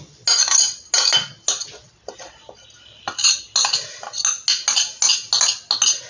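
Metal spoon clinking and scraping against a small plate over a stainless steel pot as ingredients are pushed off it: a few separate clinks, then from about halfway a quick run of light taps, several a second.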